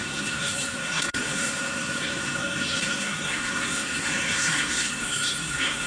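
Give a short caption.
Benchtop drill press running with a steady motor hum as a twist drill bit bores through a metal plate, with scratchy, high-pitched cutting noise that comes and goes as the bit bites.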